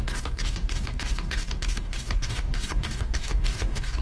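A tarot deck being shuffled by hand: a quick, continuous run of crisp card clicks over a low, steady hum.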